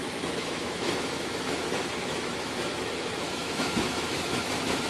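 Engine of a 2000 Dodge idling steadily, heard close up in the open engine bay.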